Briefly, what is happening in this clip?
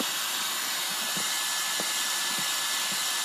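Portable carpet extractor running steadily: an even, high hiss from its suction motor as the hand tool sprays and pulls water through the carpet, with a thin steady whine and faint irregular ticks.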